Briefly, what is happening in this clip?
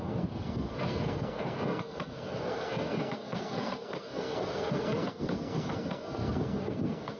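Kintetsu 23000-series Ise-Shima Liner electric train passing through a station at low speed, its wheels clicking steadily over the rail joints.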